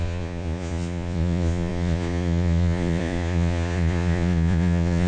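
Steady low background rumble, with a couple of faint light clicks about one and two seconds in.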